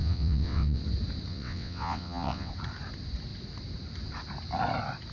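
A dog barking: two short barks about one and a half seconds in and one more about four and a half seconds in, over a steady high-pitched drone.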